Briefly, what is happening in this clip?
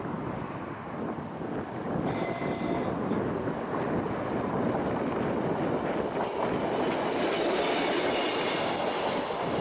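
An unseen train approaching along the railway line, its wheel and rail noise growing steadily louder.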